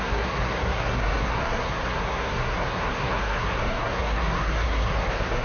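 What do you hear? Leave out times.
Steady rain falling in a city: an even hiss with a low rumble underneath.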